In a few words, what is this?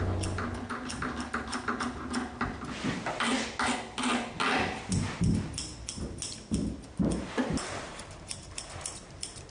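scissors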